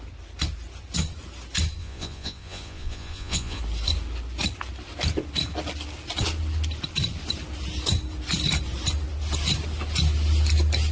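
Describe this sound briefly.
A hand tool scraping and knocking at hardened cat excrement and litter.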